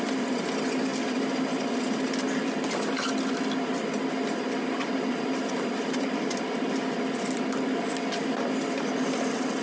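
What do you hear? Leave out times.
Hand rubbing and wiping over a plastic light-bar dome, a continuous scratchy rubbing over a steady hum.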